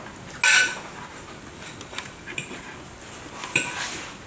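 A metal fork clinking against a ceramic plate while gathering noodles: a sharp clink about half a second in and another near the end, with faint light taps between.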